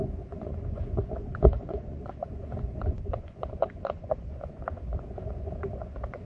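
Flowing stream water heard underwater: a faint low rumble of the current with many small irregular clicks and ticks, and one sharper knock about one and a half seconds in.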